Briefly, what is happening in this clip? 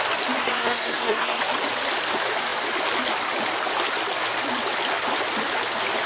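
Running water in a ravine.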